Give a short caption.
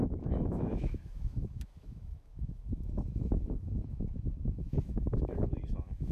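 Wind buffeting the microphone, with a man's voice talking indistinctly under it.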